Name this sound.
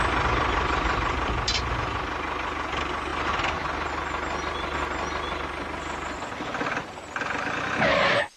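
tractor engine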